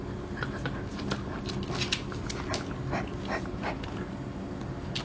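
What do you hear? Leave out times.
Dachshund jumping up and snapping at a toy held over it.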